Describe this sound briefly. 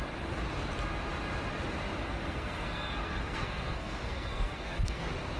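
Steady rumble and hum of factory machinery.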